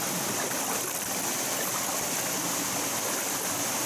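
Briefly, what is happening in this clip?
Shallow mountain stream running over stones, a steady wash of water.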